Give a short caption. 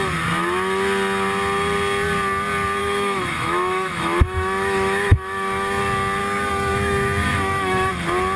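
1974 Rupp Nitro snowmobile's two-stroke engine running at high revs, heard from on board.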